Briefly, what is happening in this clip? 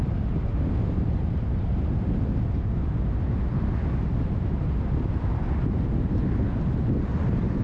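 Wind rumbling on the microphone of a moving car, with road noise: a steady low rumble throughout.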